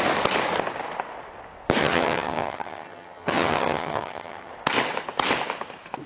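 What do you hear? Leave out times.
Xplode Danger 9-shot firework battery going off.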